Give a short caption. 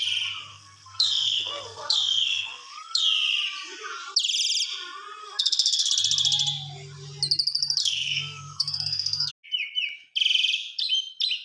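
Javan pied starling (jalak suren) singing: a varied run of chattering calls over a low hum.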